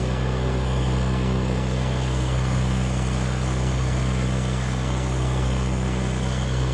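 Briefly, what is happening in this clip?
John Deere stationary irrigation-pump engine running steadily at a constant speed.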